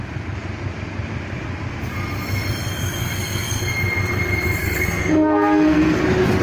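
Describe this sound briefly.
Diesel locomotive hauling a passenger train approaches.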